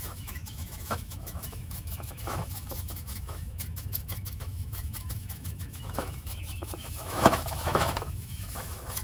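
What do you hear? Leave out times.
Cleaning a front brake caliper bracket: a long stretch of small scraping and rubbing strokes.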